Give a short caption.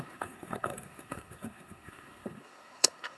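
A small file rasping against the edge of a small steel ring.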